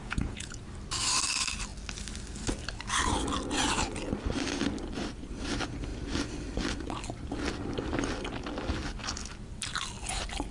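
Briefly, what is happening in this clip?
Biting and chewing peeled raw fruit.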